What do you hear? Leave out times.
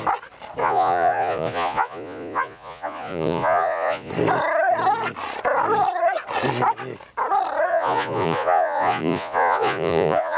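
Young Belgian Malinois barking hard over and over, almost without pause, while lunging on its leash: defensive barking from a dog that feels threatened and is reacting aggressively to drive the threat away.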